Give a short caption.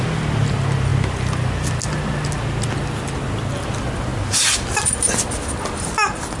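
Dog playing with a rubber chicken toy on a tile floor: claws and the toy click and scrape on the tiles.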